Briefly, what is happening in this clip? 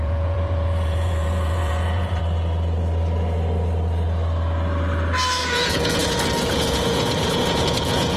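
Bobcat T250 compact track loader's diesel engine running with a steady low hum.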